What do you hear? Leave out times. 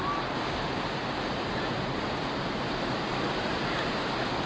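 Ocean surf breaking close by: a steady rushing wash of waves.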